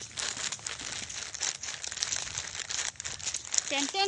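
Irregular crinkling and rustling close to the microphone, with many small crackles.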